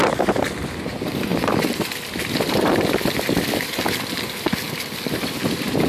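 Wind buffeting the microphone of a camera riding on a moving bicycle, surging and easing, mixed with the rolling of tyres over a leaf-strewn path and scattered small clicks and rattles.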